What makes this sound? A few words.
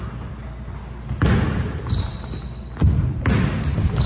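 basketball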